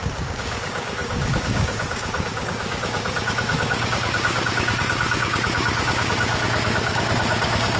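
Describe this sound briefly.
Engine running steadily with a fast, even pulse, over water rushing across the ground.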